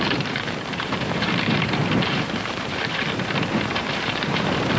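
A large building fire burning: a rumbling noise with crackling, surging and easing unevenly.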